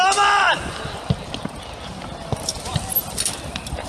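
Loud shouts from voices on the sidelines during the first second. After that only low background sound from the pitch, with a few scattered faint thumps.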